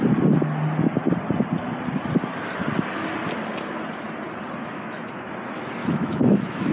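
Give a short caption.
Scattered knocks and rustling from a handheld phone being carried while walking, over a faint steady outdoor hiss.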